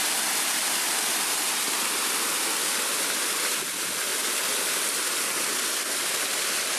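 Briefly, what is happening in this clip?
A small waterfall on a mountain stream, white water pouring over rock in a steady rush.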